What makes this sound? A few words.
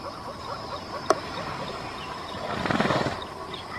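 hippo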